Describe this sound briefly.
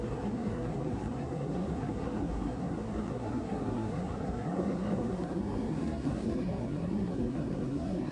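Cabin noise inside a Boeing 737-500, heard from a window seat over the wing: a steady, loud rumble from its CFM56-3 turbofan engines and airflow as the jet moves along the ground.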